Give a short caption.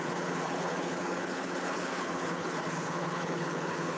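Snowmobile engine running steadily under way, its pitch shifting a little as it goes.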